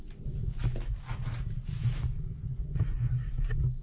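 Handling noise on a body-worn camera's microphone: an uneven low rumble with scattered rustles and soft clicks.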